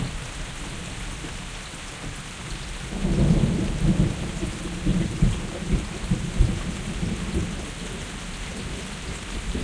Ambeo binaural, Summer rains and thunderstorm
Summer rains and thunderstorm recorded on an iPhone SE with the Sennehiser Ambeo in-ear binaural microphones. Levels normalized to 0dB.
Ambeo, field-recording, rain, Sennheiser, summer, thunder